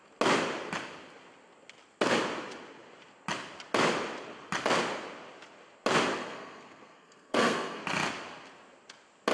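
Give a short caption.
A 25-shot 1.2-inch fireworks cake firing its shots in quick succession.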